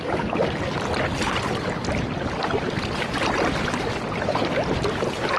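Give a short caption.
Kayak paddle strokes on the sea: the double-bladed paddle dipping and splashing in a steady rhythm, with water running and trickling off the blades and along the hull.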